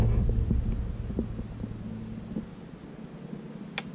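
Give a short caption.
Handling noise from a fishing rod and line being worked by hand.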